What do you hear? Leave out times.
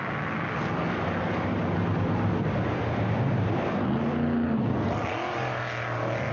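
A mega truck's engine revving hard as it races through dirt and mud, the revs climbing and dropping again and again.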